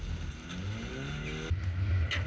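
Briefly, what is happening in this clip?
Four-cylinder compact demolition-derby car engines revving hard, their pitch rising and falling, with tyres skidding on the wet track.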